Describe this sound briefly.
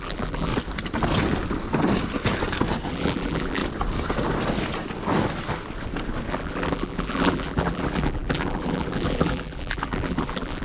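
Commencal Meta SX V4 enduro mountain bike descending a rough trail at speed: tyres on dirt and stones with a constant rush, and frequent sharp knocks and rattles from the bike over rocks and roots.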